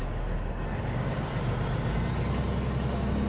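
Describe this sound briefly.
Semi truck's diesel engine running at low speed, heard from inside the cab as a steady low drone, with a higher whine that rises and falls several times as the driver works the throttle.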